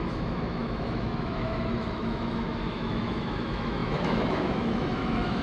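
An R160 subway train with Siemens propulsion approaching through the tunnel: a steady rumble of wheels and motors that grows louder about four seconds in.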